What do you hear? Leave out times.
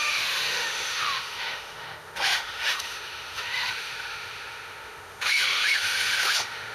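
Losi 8ight-T RC truggy's brushless electric motor, on a 6S battery, whining in repeated bursts of hard acceleration. The pitch sweeps up and down with the throttle, and there are quieter gaps between runs.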